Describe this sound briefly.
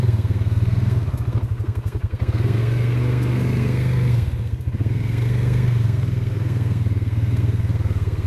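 Off-road vehicle's engine running as it is ridden along a rough trail.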